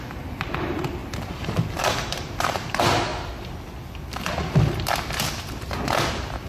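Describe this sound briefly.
Gloss black vinyl wrap film crackling and snapping as it is pulled, stretched and pressed down by hand over a car's front grille. There are about seven sharp cracks at irregular moments.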